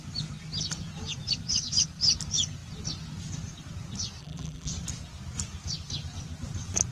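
Birds chirping in many short, high-pitched notes, densest about one and a half seconds in, over a steady low hum.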